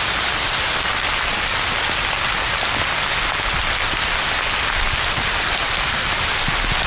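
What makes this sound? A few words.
rain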